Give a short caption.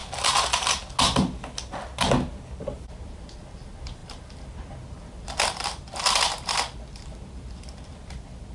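3x3 speed cube being turned fast by hand: rapid plastic clicking and clatter in three bursts.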